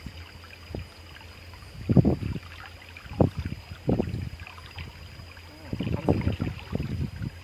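Water slapping and gurgling against the side of a small wooden boat in a few irregular short bursts, with a cluster in the last two seconds.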